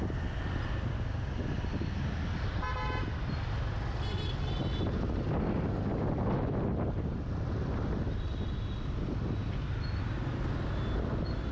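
Steady road traffic noise with a vehicle horn sounding briefly twice, about two and a half seconds in and again about four and a half seconds in, and a fainter horn later.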